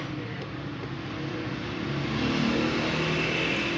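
Steady background rumble and hiss of motor traffic, growing a little louder about two seconds in.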